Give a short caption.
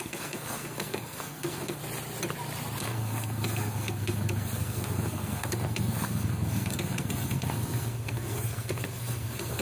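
Footsteps and rustling of people walking through grass and undergrowth.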